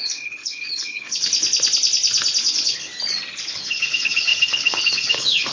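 Caged canaries and small finches singing together: a fast high trill, then a held whistled note, then a run of quick falling notes near the end. Faint scrapes and taps of a metal fork stirring moist soft food in a plastic tub sound underneath.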